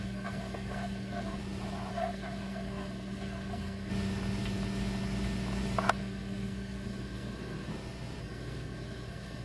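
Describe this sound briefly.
Electric treadmill running at a slow walking speed.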